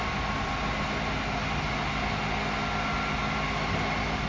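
Small miniature-railway diesel locomotive, its engine idling steadily.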